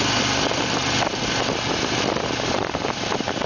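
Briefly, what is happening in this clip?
2008 Harley-Davidson Fat Bob's air-cooled V-twin engine running under way at road speed, with wind and road noise over the microphone.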